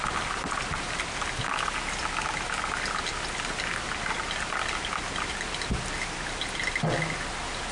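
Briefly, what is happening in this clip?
Water poured in a thin stream onto coffee grounds in a paper filter for pour-over coffee: a faint trickle, with a few sharp clicks and knocks along the way.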